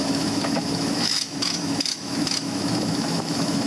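A steady mechanical drone with a constant hum, and a few short knocks in the middle from work on a John Deere 6200 tractor's opened transmission.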